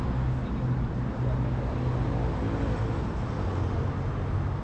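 Steady city street traffic noise, with the low, even hum of a nearby vehicle engine.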